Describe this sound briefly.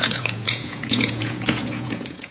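Fingernail biting: quick, irregular little clicks and crunches at the teeth, over a low steady hum.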